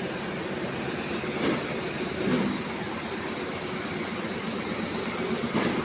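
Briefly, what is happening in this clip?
Steady, loud running noise of cotton comber machines in a spinning mill.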